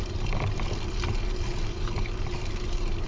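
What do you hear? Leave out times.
Steady low rumble of wind and tyre noise on a camera riding on a moving bicycle, with a few light knocks now and then.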